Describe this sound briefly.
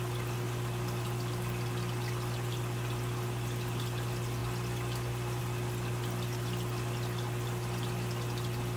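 Aquarium filter running: water trickling and splashing steadily over a constant low pump hum.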